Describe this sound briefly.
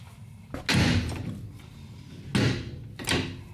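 Several short, loud scraping and tearing sounds from work on a hanging bison carcass.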